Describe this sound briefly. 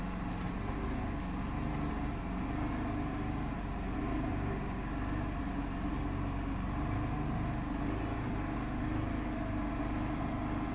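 Can-Am Defender HD10 side-by-side's Rotax V-twin engine running steadily on a dirt trail ride.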